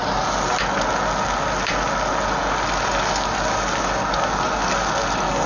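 Meat sizzling steadily on a WMF grill plate, with two light clicks about a half and one and a half seconds in.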